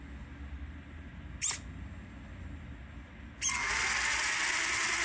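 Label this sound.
RC car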